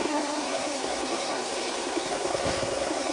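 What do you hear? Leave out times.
Small Helkama fridge running with a steady mechanical hum, with a couple of soft knocks as its door is handled and opened.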